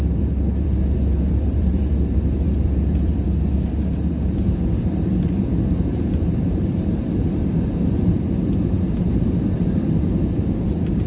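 Steady cabin rumble inside an Airbus A320neo on approach: airflow noise and the drone of its Pratt & Whitney PW1100G geared turbofan engines, heard from a window seat by the wing. The deepest part of the rumble eases about four and a half seconds in.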